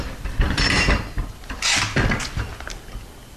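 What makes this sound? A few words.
cordless drill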